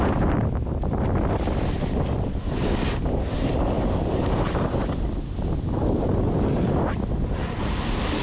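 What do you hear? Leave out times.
Wind rushing over an action camera's microphone as a snowboard runs fast downhill, mixed with the steady hiss and scrape of the board's base and edges on packed snow.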